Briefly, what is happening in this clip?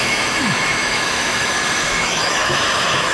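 Electric heat gun running steadily: its fan blowing hot air with a faint steady whine, heating vinyl lettering so the adhesive lets go.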